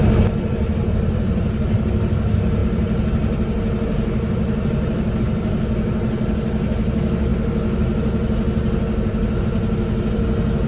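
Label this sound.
bus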